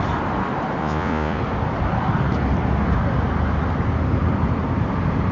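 Steady outdoor rumble of wind on a phone microphone, with a couple of faint clicks.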